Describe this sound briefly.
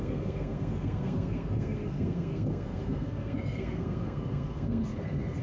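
Steady low rumble of a Kuala Lumpur MRT train heard from inside the car as it runs along the track.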